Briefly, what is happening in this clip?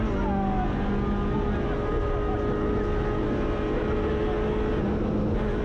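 Citroën rally car's engine heard from inside the cabin, running hard at stage pace under load.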